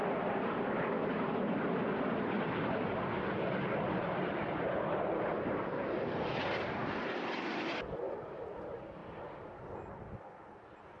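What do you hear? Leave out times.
Snowbirds CT-114 Tutor jets flying past, the steady rushing noise of their turbojet engines swelling and fading. The noise starts and stops abruptly several times.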